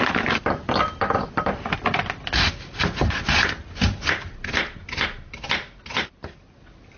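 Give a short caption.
Kitchen food-prep sounds: a rapid run of sharp clicks and knocks from a spoon and knife against bowls and a wooden cutting board.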